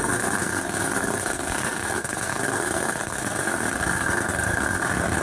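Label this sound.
welding arc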